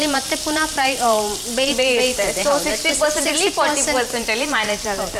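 Food sizzling as it fries in oil in a frying pan on a gas hob, with a woman talking over it throughout.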